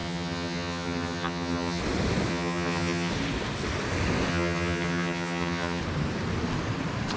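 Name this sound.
wind and waves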